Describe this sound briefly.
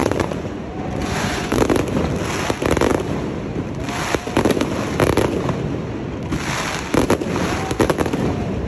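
Fireworks display.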